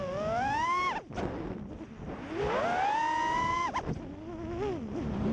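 5-inch FPV quadcopter's EMAX RS2205-S 2300KV brushless motors and props whining, the pitch sliding up and down with the throttle. The pitch falls away sharply about half a second in, climbs again to about three and a half seconds in, dips, then rises quickly near the end.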